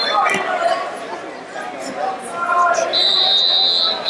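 Indistinct voices and chatter echoing around a large wrestling tournament hall. About three seconds in, a loud, shrill high tone sounds steadily for about a second.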